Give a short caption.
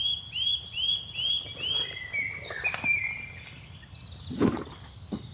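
Wild birds singing and chirping, including a short phrase of quick repeated notes heard several times. Scattered sharp knocks and clunks come through it.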